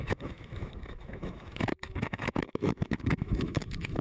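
Dense, irregular knocking and scraping on a body-worn action camera as it bumps and rubs against a rope climbing net, over a steady low rumble.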